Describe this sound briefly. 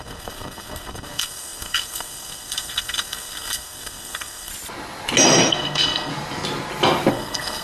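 Metal pipes and rubber hoses with metal end fittings being handled on a wooden workbench: scattered light clicks and taps.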